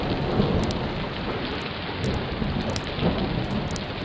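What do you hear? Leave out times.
Recorded thunderstorm.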